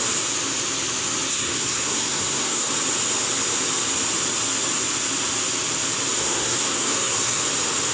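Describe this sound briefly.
A couple of knocks.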